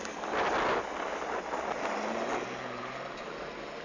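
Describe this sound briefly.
A 4x4 SUV's engine running under load as it drives through a shallow river, with water splashing and spraying against the body.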